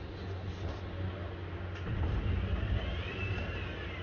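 Low, steady rumble of motor traffic on a city street, a little louder in the second half, with a faint whine that rises and then falls near the end.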